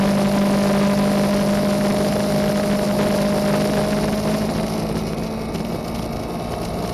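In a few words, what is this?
motorcycle engine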